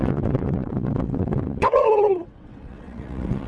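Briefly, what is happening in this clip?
Vehicle running noise.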